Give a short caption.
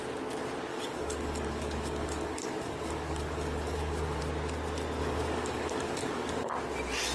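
Open-end wrench clinking against the bolts and ring gear of a Suzuki Samurai differential carrier as the carrier's cover bolts are worked loose: a run of sharp metal clinks and clanks.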